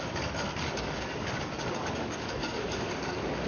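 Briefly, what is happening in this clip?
Passenger train coaches rolling slowly over the points, their wheels clicking over rail joints and switches.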